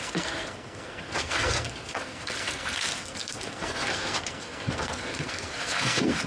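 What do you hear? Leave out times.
Dry, papery onion skins and tops rustling and crackling as onions are handled and threaded onto a string, in irregular crackles with a few louder ones.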